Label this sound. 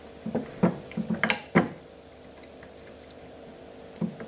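screwdriver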